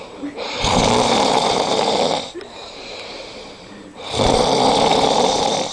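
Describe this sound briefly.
A sleeping person snoring.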